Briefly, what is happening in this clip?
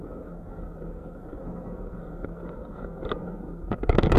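A bicycle rolling along with steady road and wind noise and a few hard jolts.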